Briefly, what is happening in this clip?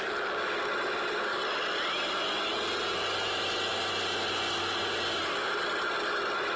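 Mr RC Sound 4.1 sound module playing a simulated piston aero-engine running sound on an electric FMS P-51 Mustang model, mixed with the whir of its spinning propeller. The sound is steady.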